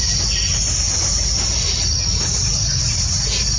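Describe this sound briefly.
Steady high-pitched chorus of forest insects running unbroken, over a low background rumble, with a couple of faint short chirps.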